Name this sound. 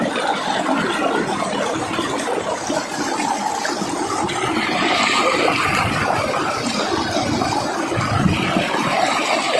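water outflow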